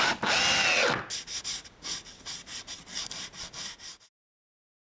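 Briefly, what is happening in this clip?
Power drill/driver driving a screw into a block of wood, its motor whining and changing pitch as the screw seats.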